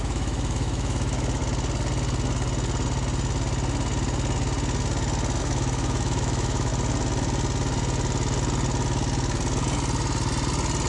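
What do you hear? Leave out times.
ATV engine running steadily while being ridden, over a broad noise from the ride.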